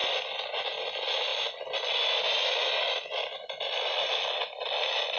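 Radio static: a steady hiss from a radio with no station coming through, dipping briefly a few times.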